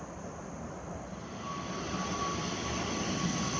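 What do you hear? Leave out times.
Steady distant rumble of an Airbus A321 jet taking off and climbing away.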